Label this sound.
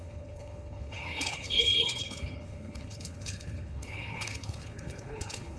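kitten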